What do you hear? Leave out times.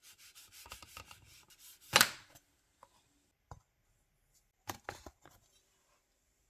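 Knife chopping a milk chocolate bar on a hard work surface: scattered cracks, scrapes and knocks.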